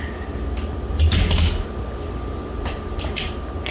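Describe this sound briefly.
A cat's paws and claws tapping and skittering on a laminate wood floor as it pounces and plays.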